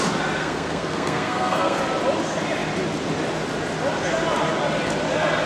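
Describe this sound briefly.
Background chatter of many people talking at once in a large room, with no one voice standing out, over a steady low hum.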